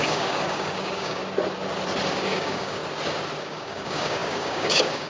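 Automated car production line machinery running: a steady mechanical din of robots and conveyors with a low hum, broken by a few short sharp clicks, the sharpest about four and a half seconds in.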